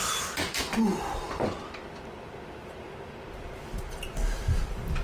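A glass storm door swinging open: a few sharp clicks of the latch and frame with a short squeak about half a second in. Low rumbling handling noise comes in near the end.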